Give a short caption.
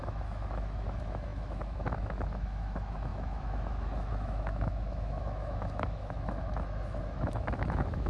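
Low, steady drone of a departing Blue Star car ferry's engines.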